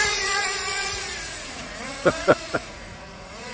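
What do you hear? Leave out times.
Small nitro engine of a radio-controlled Subaru Impreza rally car idling steadily, with a few light throttle blips.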